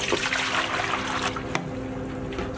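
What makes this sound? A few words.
water splashing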